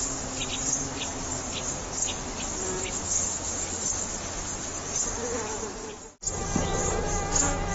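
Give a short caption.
Meadow insects chirping: a dense, high-pitched rapid chirring throughout.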